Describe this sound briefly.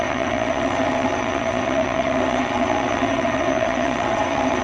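Kearns horizontal boring and facing machine running steadily, its rotating boring bar and facing head cutting the outside diameter of a stator housing, with a faint steady high whine over the machine noise.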